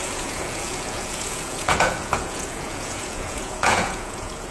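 Taro pieces frying in hot oil in a wok, a steady sizzle, broken by sharp metal clanks of the wok being tossed over the gas burner: two close together about two seconds in and one near the end.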